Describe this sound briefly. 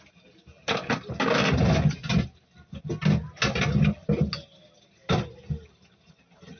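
Thick waffle batter being spooned into a corn dog waffle maker: wet plops, scrapes and taps of the spoon, in several short bursts with a few sharp clicks.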